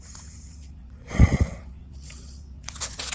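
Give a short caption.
Rustling and handling noise on a handheld camera's microphone.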